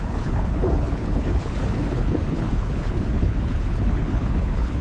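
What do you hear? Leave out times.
Open safari jeep driving along a forest track.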